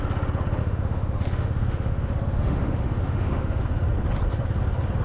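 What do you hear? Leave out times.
Vehicle engine and road rumble heard while driving: a steady, low running sound that stays even throughout.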